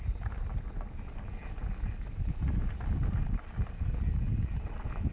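Mountain bike riding over a dirt singletrack trail: a heavy low rumble of wind on the bike-mounted camera's microphone, with the tyres and bike rattling and jolting over the bumpy ground. A thin high tone sounds briefly near the end.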